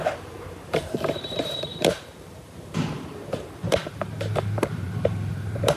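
Camera handling noise: a few sharp knocks and clicks, the loudest about four seconds in, with smaller ticks between them, over a faint low hum.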